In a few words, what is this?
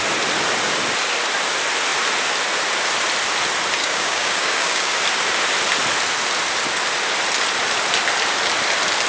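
river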